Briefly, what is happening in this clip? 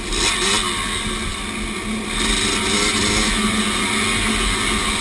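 Dirt bike engine running under way, its pitch rising and falling as the throttle is worked along a rough trail.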